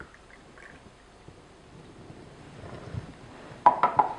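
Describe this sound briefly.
Fresh orange juice being poured from a juicer's jug into a drinking glass, faint.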